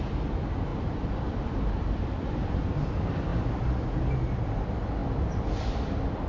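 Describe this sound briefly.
Steady rumble of city traffic, with a few faint brief clicks.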